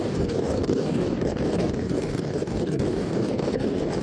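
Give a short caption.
Motorcycle riding at a steady cruise: engine and road noise blended with wind rushing over the microphone, an even, unbroken noise.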